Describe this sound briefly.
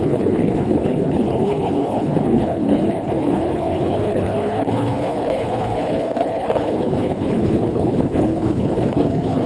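Sprint car engine heard onboard at racing speed, its pitch climbing on the straights and dropping as the throttle is lifted for the turns, over and over as it laps a dirt oval.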